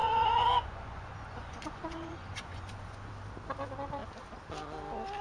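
Brown hens clucking: one loud drawn-out call in the first second, then several short, quieter clucks.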